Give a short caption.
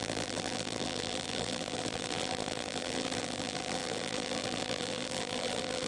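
Tractor-driven forage mill (Molino 24 Monster Blue) running steadily, chopping dry stalks picked up off the ground and blowing them up its spout, over the tractor's engine; a loud, continuous mechanical din with a steady hum.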